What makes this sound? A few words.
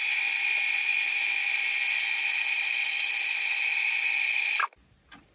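metal lathe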